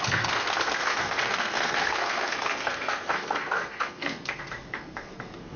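Audience applauding. The clapping is dense at first, then thins out and fades over the last couple of seconds.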